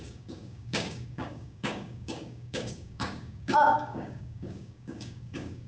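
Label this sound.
footsteps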